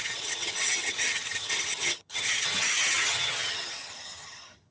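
DeWalt angle grinder with a grinding wheel grinding down the mushroomed head of a riveted bolt so it sits flush with the steel frame hanger, ready to be driven out. It is a steady, high-pitched grinding noise that breaks off briefly about two seconds in, comes back with a short falling whine, and fades out near the end.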